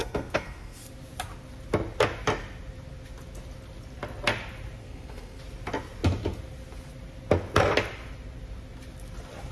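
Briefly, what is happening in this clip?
Small ceramic side-dish bowls and plates being set down on a wooden table: a series of separate knocks and clinks, the loudest clustered late on, over a faint steady hum.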